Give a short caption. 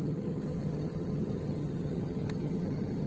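Cabin noise of a jet airliner taxiing: a steady rumble from the engines running at low power, with a faint steady whine above it.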